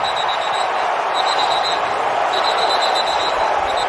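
Steady stadium crowd noise, with officials' whistles blowing several short trilled blasts to whistle the play dead over a fumble pile-up.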